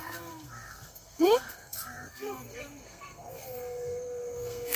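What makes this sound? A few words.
crow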